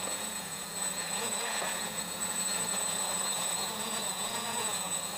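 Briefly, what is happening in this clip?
Quadcopter motors and propellers buzzing, the pitch wavering up and down as the throttle changes, over a steady high whine.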